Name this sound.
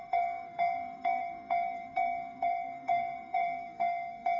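crossing bell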